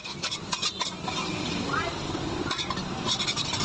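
Busy market hubbub: scattered clicks, knocks and clatter over a constant bed of background noise, with snatches of voices in the middle.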